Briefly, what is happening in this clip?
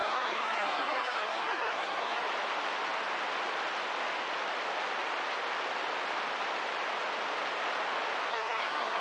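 Rain and wind, a steady even hiss that does not change.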